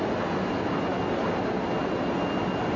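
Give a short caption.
Extrusion coating lamination line running: a steady, even machine noise with faint high-pitched whines as the printed film runs over its rollers.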